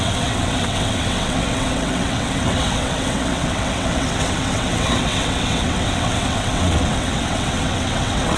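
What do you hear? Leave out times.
JCB 140 tracked excavator's diesel engine running steadily with a constant low hum while the boom works.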